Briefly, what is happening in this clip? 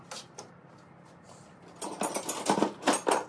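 Hand tools working on a car engine: scattered metallic clicks and knocks.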